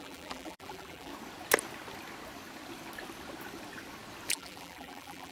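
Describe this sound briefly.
Water trickling steadily.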